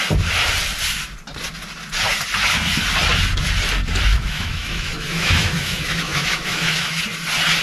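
A wad of paper towel being rubbed over the warm surface of a large round metal pan in repeated scratchy swipes, about one or two a second: oil being wiped onto the pan.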